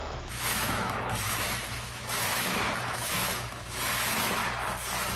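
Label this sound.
sponge squeezing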